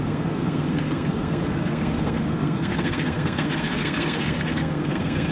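Felt-tip marker rubbing on a paper card as small leaf shapes are coloured in: a faint hiss of pen strokes, louder for about two seconds past the middle.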